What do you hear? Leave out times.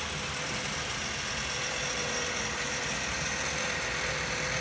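HO-scale model trains running along the track: a steady motor hum and wheel rumble.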